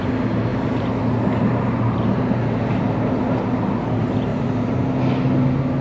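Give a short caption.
Heavy diesel engines running steadily, an excavator working a demolition site and trucks in the road traffic, with a couple of sharp bangs.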